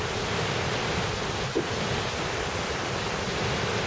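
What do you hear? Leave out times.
Sekinoo Falls, a wide waterfall dropping in several streams over a rock ledge into a pool, making a steady, even rush of falling water.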